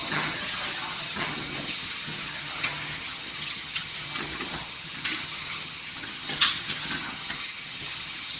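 Steady hiss of a toy-factory assembly floor, with scattered clicks and clatter of small parts and tools and one sharp click about two-thirds of the way through.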